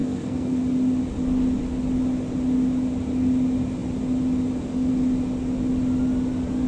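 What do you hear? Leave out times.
Inside a Siemens S200 light-rail car in motion: a steady hum over running noise.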